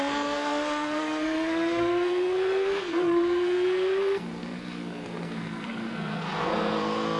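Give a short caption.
Superbike racing motorcycle engine accelerating hard.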